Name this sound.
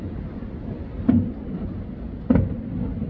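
fireworks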